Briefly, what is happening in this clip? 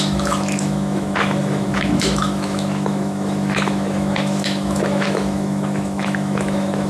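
Close-up mouth sounds of a person chewing edible chalk and swallowing.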